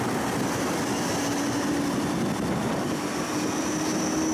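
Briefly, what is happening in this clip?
Siemens Combino low-floor tram running, heard from inside: a steady rumble of wheels and motors with a low whine that glides up and down.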